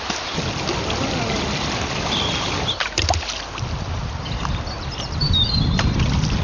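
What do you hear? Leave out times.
Shallow river running over a gravel bed: a steady rush of flowing water.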